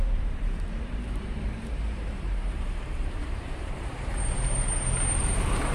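City street traffic: motor vehicle engines running with a low rumble, and a vehicle passing close, growing louder in the second half with a thin high whine over it.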